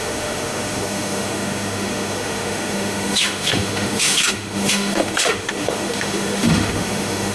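Extrusion blow moulding machine running with a steady hum and a high whine. A little under halfway in comes a rapid run of about ten short, sharp hisses and clacks from its air-driven cylinders moving, ending in a heavier clunk.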